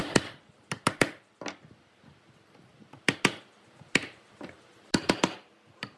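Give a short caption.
Wooden mallet striking a chisel to chop a mortise in a wooden board: sharp knocks in quick runs of two to five, with short pauses between the runs.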